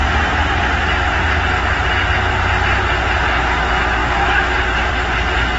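Steady, distant engine rumble from vehicles at the scene, with a low rumble picked up by a phone's microphone.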